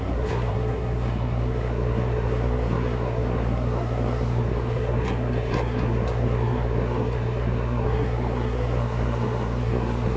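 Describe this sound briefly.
Truck driving along with a steady engine and road drone.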